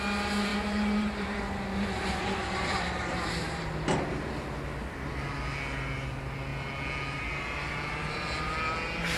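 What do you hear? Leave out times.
Rotax 125 cc two-stroke kart engine lapping a circuit, its pitch rising as it accelerates and falling as it lifts off for corners.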